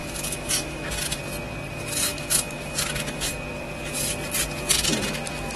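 Kitchen knife slicing a raw zucchini held in the hand: faint, irregular crisp cuts, roughly one every half second, over a faint steady hum.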